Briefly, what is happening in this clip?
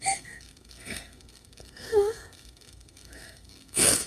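A woman crying between words: a few short, shaky sobbing whimpers and breaths.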